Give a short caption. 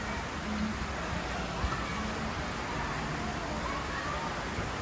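Rain that has just started all of a sudden, an even steady hiss.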